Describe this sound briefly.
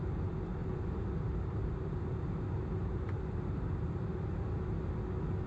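Steady cabin noise inside an Airbus A319 in flight during its descent: a low, even rumble of engine and airflow with a thin steady hum above it.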